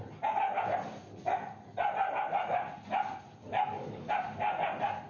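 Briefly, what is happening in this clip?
A pack of street dogs fighting.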